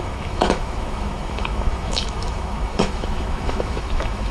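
A person eating with her fingers close to the microphone: wet chewing and mouth clicks as she eats rice and boiled egg, with two sharp smacks, about half a second in and again about three seconds in.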